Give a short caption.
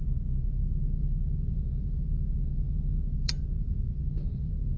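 A steady low rumble and hum.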